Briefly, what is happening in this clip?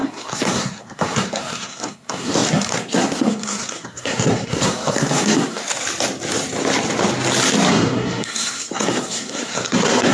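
Cardboard shipping box being torn open and handled by hand: irregular rips, crinkles and scrapes as a boxed product is worked out of it.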